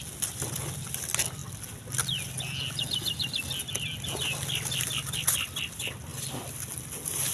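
A bird calling: a run of about fifteen quick notes over some four seconds, falling slightly in pitch, with a few soft clicks around it.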